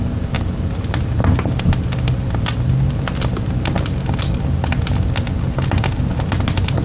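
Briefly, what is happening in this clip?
Crackling fireplace ambience: a low, steady fire bed with irregular sharp pops and crackles.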